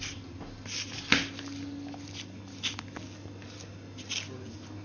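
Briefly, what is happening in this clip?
A bare hand mixing and squeezing cooked rice with boiled tuna on a plastic plate: soft, irregular squishing and crackling.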